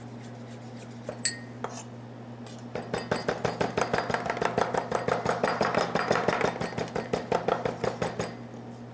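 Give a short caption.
A chef's knife chopping fresh tarragon and thyme on a wooden cutting board. A few scattered taps come first.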